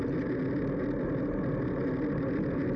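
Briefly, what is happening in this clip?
Steady wind and road noise on a bicycle-mounted camera's microphone while riding a fixed-gear bike on asphalt, an even rushing drone with no breaks.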